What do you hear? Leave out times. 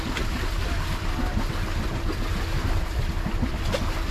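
A sailboat under engine power. Wind buffets the microphone and water rushes along the hull over a steady low engine hum.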